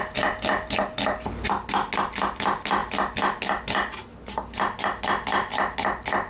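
Chef's knife slicing a red onion thinly on a thick round wooden chopping block: a steady run of crisp chops, about four a second, with a brief pause about four seconds in.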